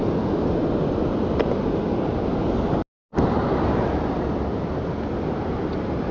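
Steady surf washing over the shore and wind buffeting the microphone, with a brief total dropout a little past halfway.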